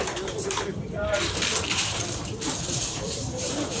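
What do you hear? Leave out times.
Indistinct voices of people talking in the background, over a steady hiss of outdoor ambient noise.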